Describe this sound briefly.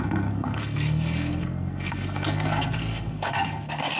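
Shovels scraping and digging into loose gravel and broken stone.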